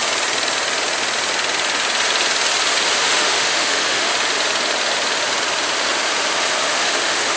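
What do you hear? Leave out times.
Steady rushing noise of a rough, breaking sea and wind.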